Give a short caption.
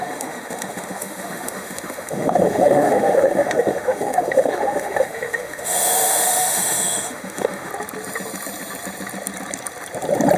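Scuba diver breathing through a regulator underwater: a short hiss with each inhalation.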